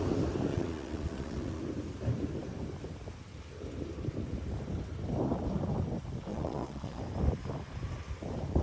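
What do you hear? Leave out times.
Car passing on a wet road.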